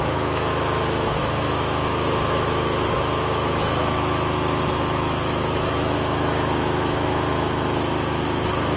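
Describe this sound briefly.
Garden tractor's 20-horsepower V-twin engine running steadily at a constant speed, run to test the charging system after a new voltage regulator was fitted.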